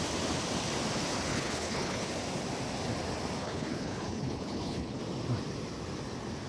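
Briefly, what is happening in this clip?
River water rushing steadily, a noisy sound.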